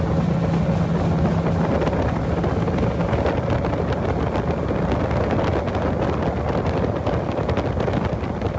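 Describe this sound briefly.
Tiller-steered outboard motor on a small aluminium boat running flat out on a top-speed run, the boat picking up speed.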